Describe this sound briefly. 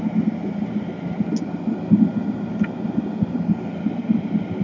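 Steady low background hum.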